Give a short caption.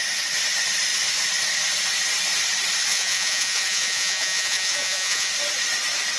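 Large sawmill band saw running with a steady high hiss and a constant whine as a log is pushed toward the blade.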